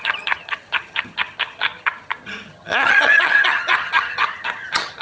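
A man laughing hard: a rapid run of short "ha"s, about six a second, breaking into a louder, longer laugh about two and a half seconds in, then trailing off in quieter pulses of laughter.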